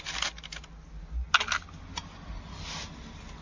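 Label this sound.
hand churner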